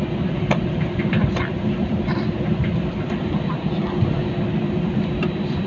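Airliner cabin noise during taxi: a steady low rumble of the engines with a constant hum, and a few light knocks as the wheels roll over the taxiway.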